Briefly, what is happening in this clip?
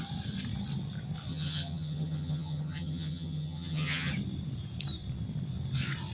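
Open-field ambience: a steady high insect drone over a constant low rumble, with a few short rasping sounds scattered through it.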